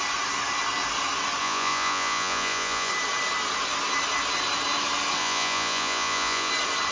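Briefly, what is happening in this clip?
Small handheld electric hair dryer switching on.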